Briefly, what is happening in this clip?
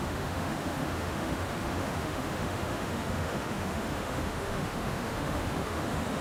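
Steady rush of a rocky mountain river, water pouring down small cascades over boulders.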